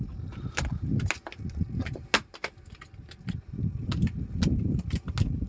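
Handling noise as a freshly caught fish is taken off the line: irregular sharp clicks and knocks over an uneven low rumble.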